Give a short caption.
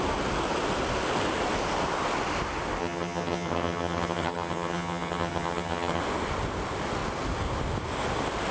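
Ocean surf breaking and washing up the beach in a continuous rush, with wind buffeting the microphone.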